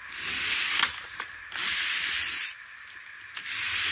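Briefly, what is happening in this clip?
Pleated blind of a Remis RV blind-and-screen combo being slid back and forth along its frame by hand, a freshly restrung blind tested for tracking. Three swishing, rustling strokes, two of them ending in a sharp click as the blind's bar meets the frame.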